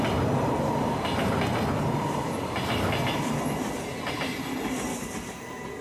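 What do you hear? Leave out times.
Yellow-and-blue NS double-deck electric train passing over a single-track steel swing bridge.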